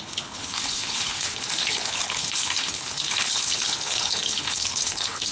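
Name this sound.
frying food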